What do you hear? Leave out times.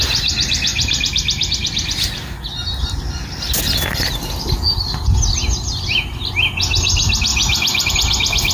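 Small songbirds chirping.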